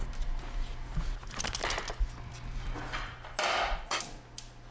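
Kitchen handling sounds at a gas range: a few sharp knocks and clatters, the loudest about three and a half seconds in, over a low steady hum.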